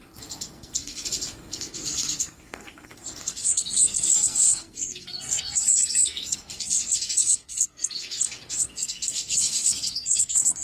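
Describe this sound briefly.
European goldfinch nestlings giving rapid, high-pitched begging chirps in repeated dense bursts.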